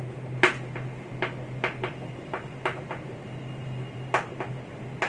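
Chalk writing on a blackboard: a dozen or so faint, irregularly spaced clicks and taps of the chalk against the board, with a pause of about a second in the middle, over a faint steady low hum.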